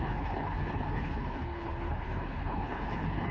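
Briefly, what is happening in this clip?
Dump truck's diesel engine running steadily as the bed is raised to tip a load of mulch.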